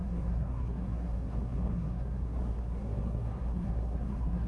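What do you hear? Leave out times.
Two-car JR Kansai Main Line rapid train running along the line, heard from inside the carriage: a steady rumble of wheels on rails with light clatter and a faint constant hum.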